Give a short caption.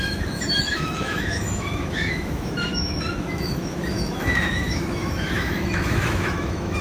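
Sugar mill cane carrier and feed-table machinery running: a steady machine hum with scattered high metallic squeals from the chain-driven conveyor. The sound changes abruptly several times.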